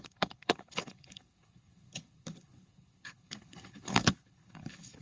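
Plastic toy figurines being moved and tapped on a plastic toy house floor: a string of small, irregular clicks and taps, with a louder knock about four seconds in.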